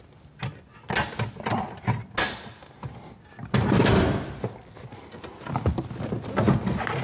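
A seat and its metal mount being handled and set into a Jeep Wrangler YJ's floor: a few sharp knocks and clicks, then a louder scraping thud about three and a half seconds in, followed by rustling and shuffling.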